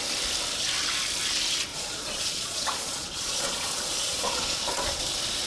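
Water running from a pull-down spring kitchen faucet's sprayer head into a sink basin: a steady hiss of spraying water.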